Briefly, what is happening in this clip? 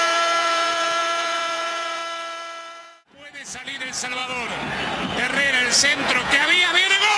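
A Spanish-language football commentator's drawn-out goal calls.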